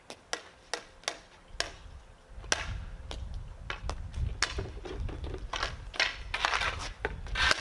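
A hockey stick blade tapping and clicking against a small ball on an asphalt driveway: irregular sharp taps, with a low rumble joining in about two and a half seconds in.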